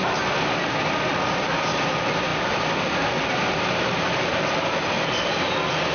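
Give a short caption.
Passenger train hauled by a Siemens EU44 electric locomotive rolling slowly into the platform, a steady rumble.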